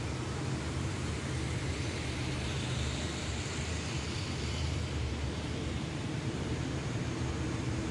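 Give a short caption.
Diesel passenger train moving slowly alongside the platform: a steady low engine drone, with hissing wheel-and-rail noise swelling up a few times.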